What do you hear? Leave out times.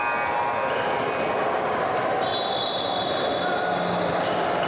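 Basketball game sounds on a gym court: the ball bouncing on the hardwood amid a steady wash of crowd and player voices, with short high squeaks scattered through it.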